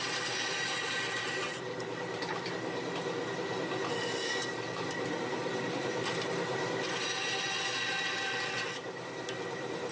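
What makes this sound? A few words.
bandsaw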